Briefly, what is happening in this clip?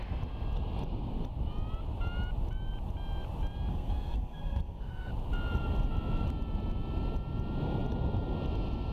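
Wind buffeting the microphone throughout a paraglider flight, with a paragliding variometer sounding over it. The vario holds a steady tone.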